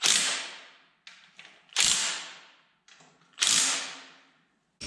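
Three loud rasping mechanical strokes, each fading over about a second, spaced roughly every one and a half to two seconds, with lighter clicks between them and another one starting near the end.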